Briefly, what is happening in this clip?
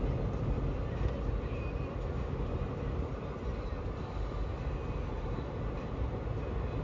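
Steady road noise inside a moving car's cabin.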